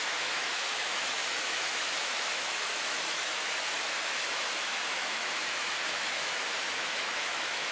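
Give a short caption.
Heavy rain pouring steadily in a thunderstorm downpour, an even, loud hiss of rain hitting the street, roofs and pavement.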